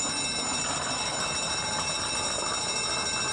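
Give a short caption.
Level crossing warning bell ringing continuously while the barriers are down.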